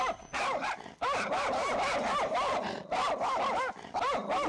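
Loud, rapid, continuous dog barking that starts suddenly, with short breaks. It is a fake dog bark: recorded barking used as a prank sound.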